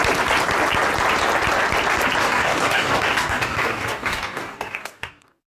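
Audience applauding: dense clapping from many hands that thins out and fades away near the end.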